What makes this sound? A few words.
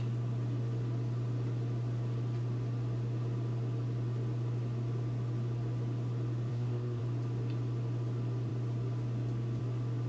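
hum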